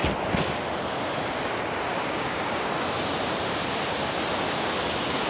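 A small mountain waterfall rushing down over rocks, a steady hiss of fast-flowing water with no let-up. A couple of faint knocks come about half a second to half a second in.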